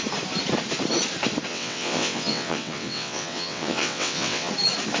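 Passenger coach running along the track, heard from an open window: wheels clicking and rattling over the rails in an uneven patter, with brief high squeaks from the wheels on a curve.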